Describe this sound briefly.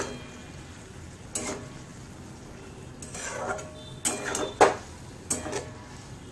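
Flat metal spatula scraping and knocking against a metal kadai as a curry is stirred, in a string of irregular strokes.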